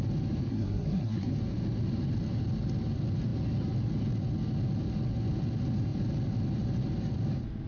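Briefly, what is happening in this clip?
Cabin noise inside a Boeing 777-300ER climbing after takeoff: the steady, loud roar of its GE90 engines and rushing air.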